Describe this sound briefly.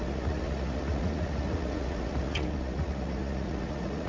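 Heavy diesel engine idling steadily.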